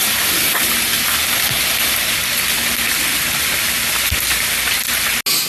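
Light rain in rainforest foliage: a soft steady hiss with a handful of scattered drip-like taps, stopping abruptly near the end.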